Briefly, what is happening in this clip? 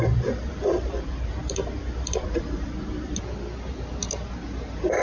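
Irregular, scattered clicks of a computer mouse and keyboard, faint.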